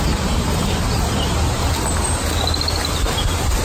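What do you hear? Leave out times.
Footsteps pushing through woodland undergrowth, over a steady low rumble and hiss.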